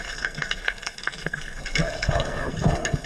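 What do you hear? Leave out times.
Underwater sound through a camera housing just below the surface: dense, irregular crackling clicks over a steady hiss.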